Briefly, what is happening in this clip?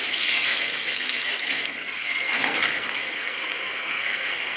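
Battery-powered toy train engine's small electric motor whirring steadily with a fast gear rattle while it pushes against a pile of other toy engines on plastic track.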